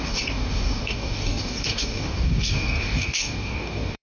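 Footsteps on gritty pavement: short, light crunching scuffs at about a walking pace, over a quiet low background hum.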